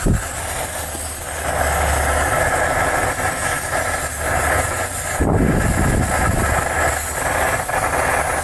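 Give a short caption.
Gas blowtorch flame hissing steadily while it heats a clay crucible of molten metal, with three short dull low thumps along the way.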